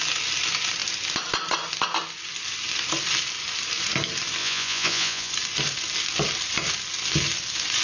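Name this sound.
frying pan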